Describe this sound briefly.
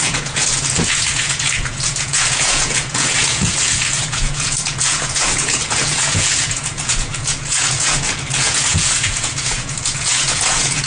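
Clear plastic cellophane wrapping crinkling and crackling as hands handle and tear it off a trading card box, with many small sharp crackles throughout.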